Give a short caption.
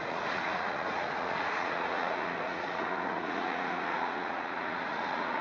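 Airbus A320 jet engines during the landing roll.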